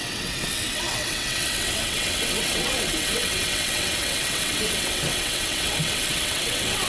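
Steady hiss of air flowing through a newborn's nasal CPAP tubing and prongs, getting a little louder over the first second or so.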